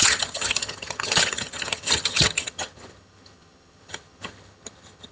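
Foil wrapper of a Pokémon Trading Card Game booster pack being torn open and crinkled for about three seconds, then a few faint clicks as the cards are handled.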